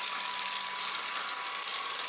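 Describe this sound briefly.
Bosch BBH214 14.4 V cordless 2-in-1 vacuum running steadily with a high whine while its floor brush sweeps over a tiled floor.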